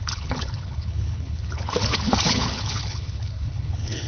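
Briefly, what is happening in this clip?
Shallow stream water trickling over rock, with splashing as a baby monkey paddles and drinks in it.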